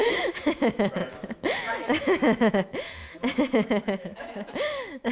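People laughing and chuckling, mixed with lively, hard-to-make-out talk.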